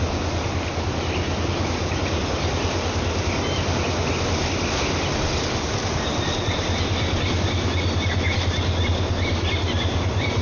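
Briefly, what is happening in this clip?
Birds chirping in quick runs of short, repeated high notes over a steady low droning rumble.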